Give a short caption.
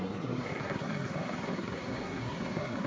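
MV-22B Osprey tiltrotor aircraft running on a flight line: a steady, dense noise of turbine engines and rotors. Its character shifts abruptly a few times.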